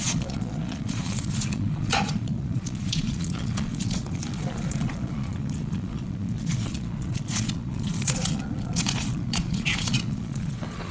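Fillet knife slicing along a northern pike's rib bones, with faint irregular ticks and crackles as the blade rides over the bones and the flesh pulls away.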